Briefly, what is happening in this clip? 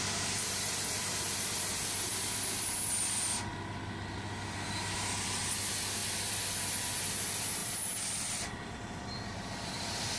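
Crawler-mounted blasthole drill rig's diesel engine running steadily while the rig moves on its tracks.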